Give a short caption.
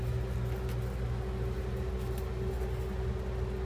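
Steady low machine hum with a constant tone, unchanging throughout, with a few faint clicks.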